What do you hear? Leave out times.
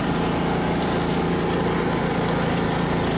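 Craftsman riding lawn mower's engine running steadily and loudly, with no change in speed.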